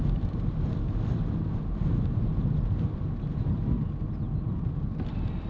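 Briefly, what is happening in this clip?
Wind buffeting the microphone of a moving bicycle on a tarmac road: a steady low rumble.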